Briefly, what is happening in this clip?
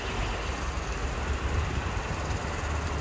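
Outdoor ambience: a steady low rumble of distant road traffic under an even hiss.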